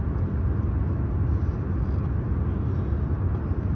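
Steady low rumble of vehicle noise, even throughout with no distinct events.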